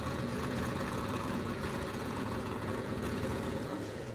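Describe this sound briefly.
Loud engines of pro street muscle cars running and revving as the cars drive slowly past one after another. The sound changes abruptly a few times as one car gives way to the next.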